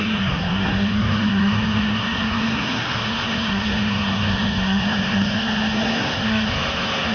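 Modified pulling tractor's engine running flat out under load as it drags the weight sled, its pitch holding steady with a few small dips. Right at the end the engine note drops away as the throttle is cut and the pull ends.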